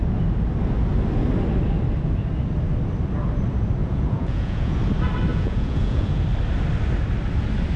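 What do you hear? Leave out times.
City street traffic heard from a moving bicycle: steady engine and tyre noise of cars and motorbikes, with low wind rumble on the microphone.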